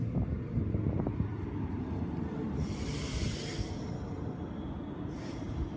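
Queensland Rail electric multiple-unit train pulling into the platform and passing close by: a steady low rumble of wheels on rail, with a burst of hiss about two and a half seconds in and a shorter one near the end.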